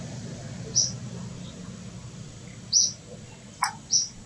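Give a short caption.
A bird calling in the surrounding trees.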